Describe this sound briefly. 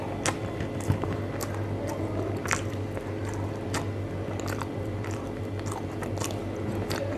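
A person chewing and eating close to the microphone, with frequent short, sharp mouth clicks and smacks scattered throughout, over a low steady hum.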